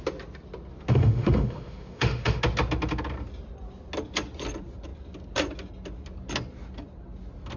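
Sanyo CD-cassette boombox being handled: a thump about a second in, then a series of plastic clicks and clunks as its cassette door and keys are worked to load a tape.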